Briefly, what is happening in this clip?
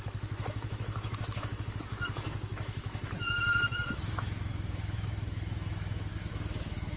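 Single-cylinder engine of a Bajaj Avenger 180 motorcycle running steadily under way.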